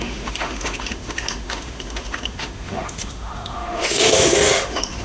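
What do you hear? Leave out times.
Close-up wet chewing and slurping of clam noodle soup, eaten from a spoon and chopsticks.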